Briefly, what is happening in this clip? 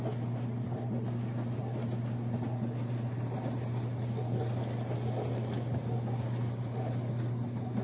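ecozy countertop mini dishwasher running a wash cycle: its pump motor hums steadily while water sprays inside.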